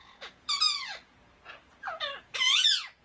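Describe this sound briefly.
Indian ringneck parakeets squawking: a run of loud, harsh calls, many falling in pitch, coming in clusters with short pauses between them.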